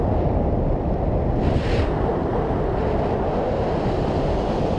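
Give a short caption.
Wind noise from the airflow over the camera microphone under an open parachute canopy: a steady rush, with a few short louder gusts.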